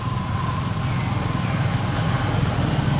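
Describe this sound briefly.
Steady low engine rumble, like a motor vehicle running nearby.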